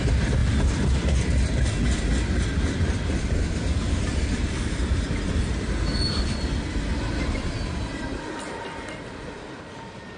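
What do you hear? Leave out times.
Diesel freight train passing close by.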